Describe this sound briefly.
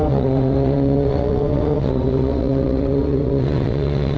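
Motorcycle engine accelerating up through the gears while riding.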